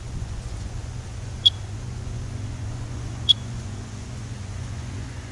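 Monitor 4 Geiger counter chirping twice, about two seconds apart: short, sharp high chirps, each one a detected radiation count. A steady low hum runs underneath.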